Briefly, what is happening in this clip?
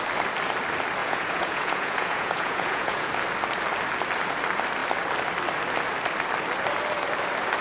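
Concert audience applauding steadily after the final chord of an orchestral piece.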